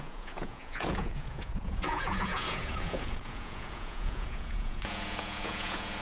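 A car door shuts about a second in, then the sedan's engine starts and runs. From about five seconds in the engine idles with a steady low hum.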